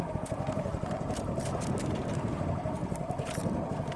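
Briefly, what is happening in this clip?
Small fishing boat's engine running steadily, with a few sharp knocks from the catch being handled on board.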